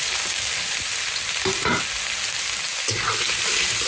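Sliced onions sizzling steadily in hot oil in a metal kadai while a metal spatula stirs them, knocking against the pan a few times around two and three seconds in.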